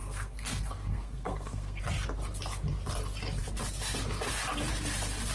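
A person biting into a slice of pepperoni pizza and chewing it, with faint small crunches and mouth clicks.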